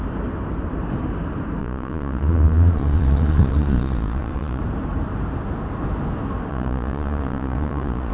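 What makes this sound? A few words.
motor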